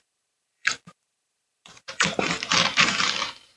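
Close-miked eating of Cocoa Pebbles cereal: a short click about half a second in, then about a second and a half of crunching and chewing near the end.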